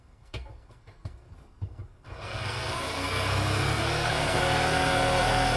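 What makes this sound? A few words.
power tool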